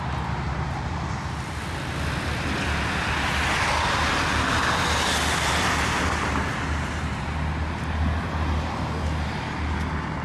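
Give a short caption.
Road traffic with cars passing by.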